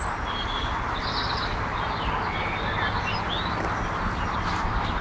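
Songbirds chirping and twittering in short scattered calls over a steady rushing background of flowing river water.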